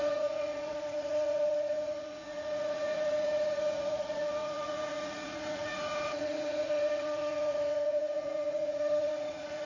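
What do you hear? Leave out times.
CNC wood-carving router's spindle running with a steady high whine as the bit cuts relief patterns into a wooden panel, over a hiss of cutting noise.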